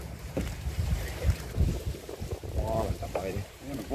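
Low, steady engine drone with wind buffeting the microphone, a few dull knocks, and a short voice about three seconds in.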